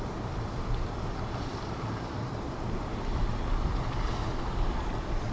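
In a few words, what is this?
ship engine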